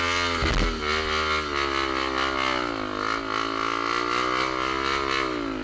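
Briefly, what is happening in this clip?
Trail motorcycle's single-cylinder engine, a Yamaha WR155R, revving up and down in pitch as it is ridden.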